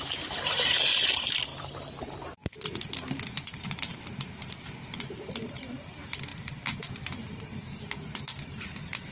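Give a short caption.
Rice and milky liquid cooking in a pot.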